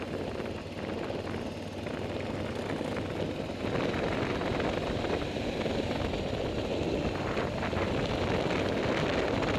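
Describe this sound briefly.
Wind rushing over the microphone of a camera riding on a moving motorcycle, with the bike's engine running underneath.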